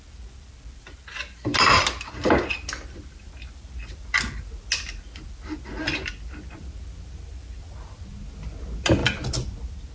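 Mostly quiet, with a few light knocks and clicks of a thin wooden strip being handled and set down on a miter saw's table. The loudest knock comes just before two seconds in, a second one half a second later, then a few faint ticks and a small cluster of knocks near the end.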